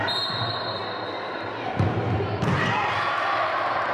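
A referee's whistle blows one short blast near the start, then about a second and a half later a futsal ball is kicked with a thump and a sharper second impact follows as the shot reaches the goal. Voices echo around the sports hall throughout and grow louder after the shot.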